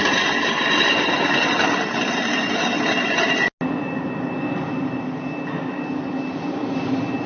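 Electric walk-behind concrete floor grinders running with diamond grinding shoes on concrete: a steady machine noise with a high whine. It cuts out for a moment about three and a half seconds in and resumes a little quieter, with a lower hum.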